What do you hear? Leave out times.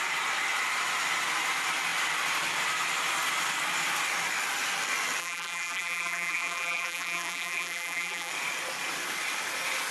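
Model railway locomotive running on the layout's track: a steady electric-motor whir with wheel noise on the rails.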